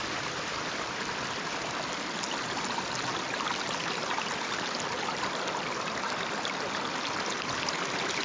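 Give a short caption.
Small, shallow mountain stream running and splashing over stones.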